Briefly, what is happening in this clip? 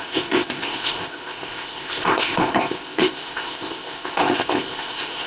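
Sliced onions frying in a little oil in a nonstick pan.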